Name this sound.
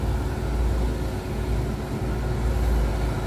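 machinery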